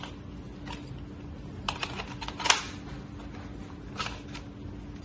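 Hard plastic clicks and clatter from handling a toy shell-ejecting soft-bullet pistol: a quick run of clicks about one and a half to two seconds in, a couple of faint ones near five seconds, and the loudest burst of clicks near the end as the magazine comes out of the grip.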